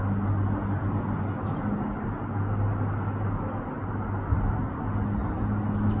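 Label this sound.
traffic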